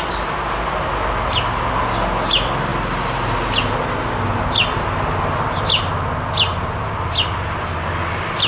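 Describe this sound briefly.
House sparrows chirping.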